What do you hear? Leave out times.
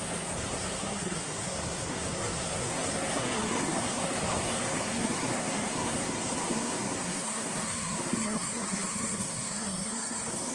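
Steady outdoor noise of wind buffeting the microphone over a low, even rumble.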